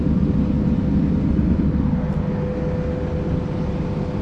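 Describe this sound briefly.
Detroit Diesel Series 50 engine of a 1994 TMC RTS transit bus running hard under load.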